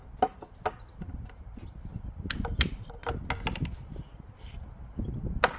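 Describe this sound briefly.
Wooden knocks and clunks as a wide board is set upright into the notch of a wooden workbench accessory and fixed with wooden pegs and a wedge: scattered sharp taps in small groups.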